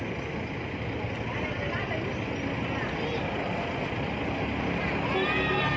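Steady outdoor background noise with indistinct voices in it; near the end, a few short high gliding calls.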